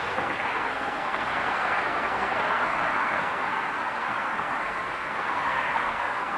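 Steady drone of road traffic, tyre noise from cars and trucks on a busy road, swelling gently as vehicles pass.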